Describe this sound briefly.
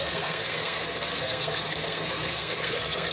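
Bathtub tap running steadily, its stream pouring into a tub of water.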